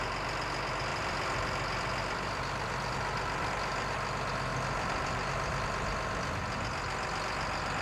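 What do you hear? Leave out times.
The John Deere 4560 tractor's 7.6-litre six-cylinder diesel engine running steadily at a low, even speed, with no change in engine speed.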